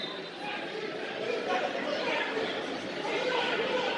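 Indistinct chatter and calls from spectators and coaches in a gymnasium, with a short, high referee's whistle blast right at the start.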